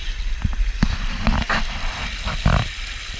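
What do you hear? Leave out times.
Water rushing and slapping against the hulls of a Dart 18 catamaran under sail, over a steady low rumble of wind on the microphone. A few sharp knocks and splashes break through.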